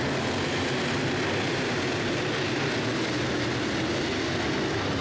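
A pack of dirt late model race cars running at speed on a dirt oval, their V8 engines making a loud, steady roar.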